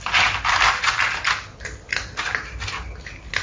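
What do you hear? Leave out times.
Two cats eating from a foam tray: uneven, close-up chewing and crunching of cat food, coming in irregular clusters of small clicks.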